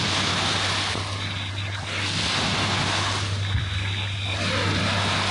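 Small waves breaking and washing onto a sandy beach; the surf swells and fades every couple of seconds. A brief low thump comes about halfway through.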